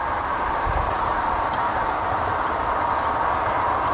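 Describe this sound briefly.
A steady, high-pitched, pulsing insect chorus, chirping on without a break.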